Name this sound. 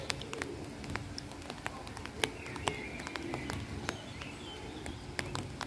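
bird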